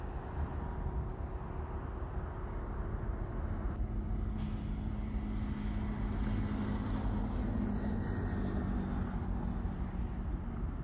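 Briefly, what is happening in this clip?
Steady low rumble of road traffic mixed with Union Pacific diesel locomotives running.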